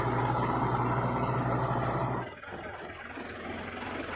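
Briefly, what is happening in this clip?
Mahindra Arjun Novo 605 DI tractor's four-cylinder diesel engine running steadily under load, pulling a rotavator through wet mud.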